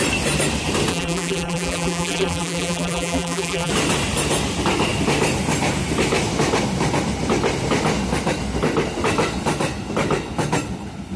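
Ex-Tokyo Metro 6000 series and ex-JR 205 series electric commuter trains passing each other close by, their wheels clattering rhythmically over the rail joints. The sound fades near the end as the trains move off.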